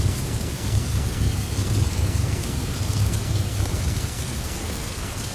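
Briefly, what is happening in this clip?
Steady rain hissing.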